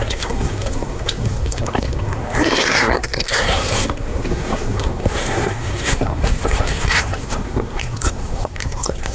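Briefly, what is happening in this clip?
Close-miked biting and chewing of braised beef knee bone with soft, gelatinous tendon and meat. The mouth sounds are wet and sticky, with many small clicks and a few louder bursts. A steady low hum runs underneath.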